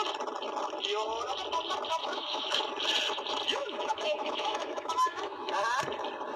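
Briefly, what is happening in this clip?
Steady wind and sea noise on an open boat, with indistinct voices speaking underneath and a few light knocks.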